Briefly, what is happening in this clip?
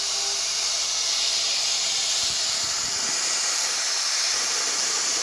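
CNC router spindle running at high speed while its bit carves a green-painted wood board: a steady high whine and hiss of the cut.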